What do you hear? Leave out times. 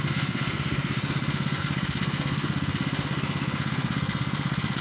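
Portable sawmill's engine running steadily under load while cutting a log.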